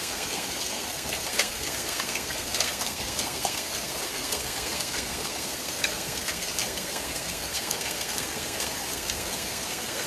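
Rain pouring steadily during a thunderstorm, a constant hiss with scattered sharp ticks of single drops striking.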